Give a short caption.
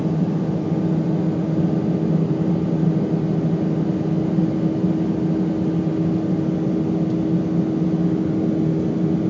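Steady airliner cabin noise during the climb after takeoff: engine drone and rushing air with a constant low hum.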